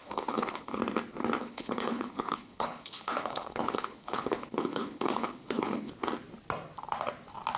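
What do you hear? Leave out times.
Close-miked biting and chewing of a brittle white chalk block.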